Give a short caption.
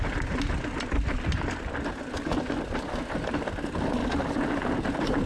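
Enduro mountain bike ridden over a rough, stony dirt trail: tyres crunching on gravel and rock, with frequent clicks and rattles from the bike and a steady low hum underneath.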